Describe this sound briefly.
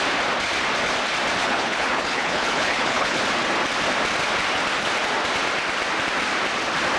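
Many firecrackers going off continuously, their pops merging into a steady, dense crackle.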